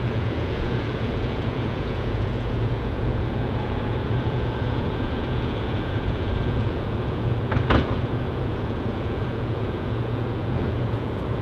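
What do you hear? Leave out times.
Scania R580 truck's V8 engine running steadily.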